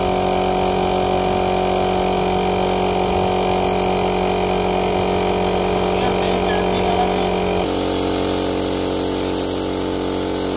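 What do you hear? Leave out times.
Air compressor running steadily while a spray gun hisses, spraying polish onto wooden furniture. The hum changes abruptly in pitch and tone several times.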